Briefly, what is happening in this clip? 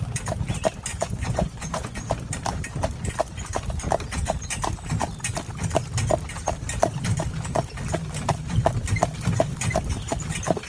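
Hooves of a Gelderlander horse in harness clip-clopping in a steady, even rhythm, over a steady low rumble.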